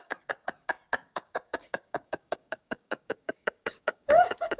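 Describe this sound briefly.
Women laughing hard.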